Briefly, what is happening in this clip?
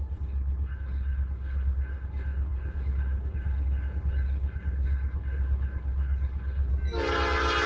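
Approaching diesel freight locomotives running with a steady low rumble, their air horn sounding a chord in a long blast, a short one and another long one.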